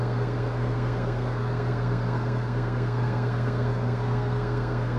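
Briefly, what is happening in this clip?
Steady low hum with an even hiss, like a large room's ventilation fan running.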